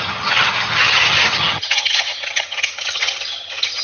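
Kinder Happy Hippo packaging rustling and crinkling as the biscuits are taken out and set down, with small clicks and taps. A low steady hum cuts off suddenly about halfway through.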